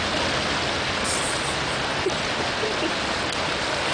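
Steady rushing hiss of outdoor background noise, with two faint ticks in its second half.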